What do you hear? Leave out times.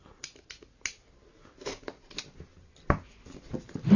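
A blade cutting the seal sticker on a cardboard phone box.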